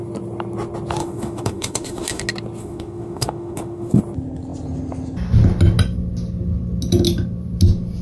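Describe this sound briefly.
Steel pliers and a flathead screwdriver scraping, clicking and clinking against an aluminium outboard lower-unit bearing carrier as an old seal is pried out.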